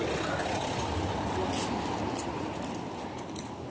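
Street ambience with a steady low engine rumble from a motor vehicle, easing off slightly toward the end, and a few faint ticks.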